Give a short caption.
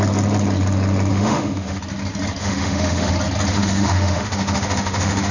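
The V8 engine of a 1967 Chevrolet Camaro SS running at idle and low speed as the car creeps past and drives off, a steady rumble.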